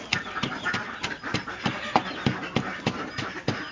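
Stone pestle pounding dry powdered ingredients in a heavy stone mortar: a steady beat of dull knocks, about three strikes a second.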